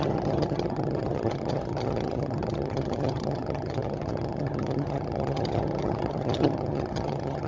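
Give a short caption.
Diesel engine of a Cummins-powered truck running under way, heard from inside the cab with road noise.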